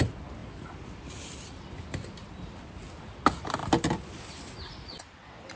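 A few light clicks and metal clinks from handling the lid of a thin aluminium pot, one a moment in and a cluster about three seconds in, with faint birdsong behind.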